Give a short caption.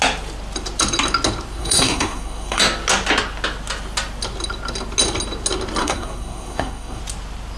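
Irregular metallic clinks and knocks of a wrench working the AN fittings of old fuel hoses loose in a bench vise, with some of the first clinks ringing.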